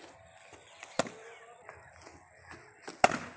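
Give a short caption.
Cricket bat striking the ball in net practice.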